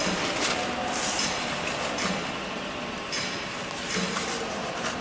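Paper tube machine running steadily as paper plies wind onto the tube, a continuous mechanical rumble with a few sharp clicks.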